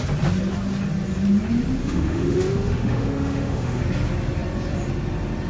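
Isuzu Erga city bus's four-cylinder diesel pulling away from a stop, heard from inside the cabin: its note rises steadily for a couple of seconds as the bus accelerates, then settles into steady running.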